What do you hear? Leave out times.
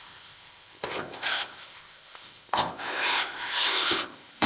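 A utensil scraping and stirring through a pan of sizzling chorizo, potatoes and eggs, in quick repeated strokes, with the stirring pausing now and then.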